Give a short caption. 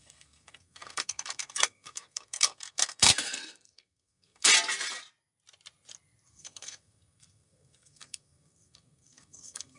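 Clatter of a computer DVD-ROM drive's sheet-metal case and plastic parts being handled and taken apart with a screwdriver: irregular clicks and rattles with several sharp knocks.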